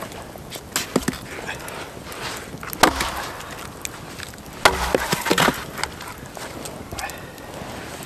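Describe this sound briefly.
Dry, resinous wood being broken and split: about eight sharp cracks and splintering snaps at irregular intervals, with quieter rustling of wood being handled between them.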